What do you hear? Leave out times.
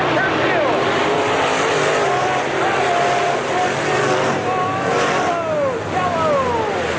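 A pack of dirt-track Modified race cars with V8 engines running hard around the track, loud and continuous, their pitch rising and falling as they lift and accelerate through the turns.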